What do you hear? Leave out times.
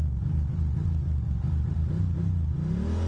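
Ducati Monster 620's air-cooled two-valve L-twin engine running under way, heard from the rider's seat.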